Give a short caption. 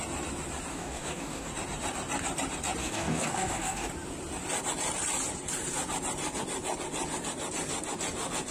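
Wet concrete being scraped and dragged level across a reinforced roof slab with a straight pipe and a screed board, an irregular rubbing and scraping.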